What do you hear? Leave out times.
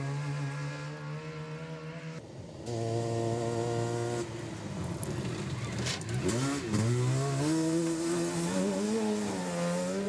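Rally car engines revving hard on a gravel special stage, rising and falling in pitch through gear changes and lifts.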